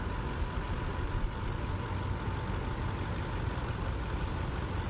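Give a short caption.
Tractor engines running steadily as tractors drive past.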